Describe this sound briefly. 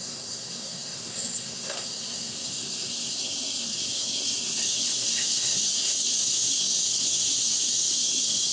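Chorus of cicadas.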